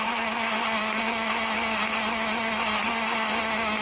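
Small battery-powered electric motor of a knock-off Thomas toy train whirring steadily as it works the smoke unit's bellows, with a light click about twice a second.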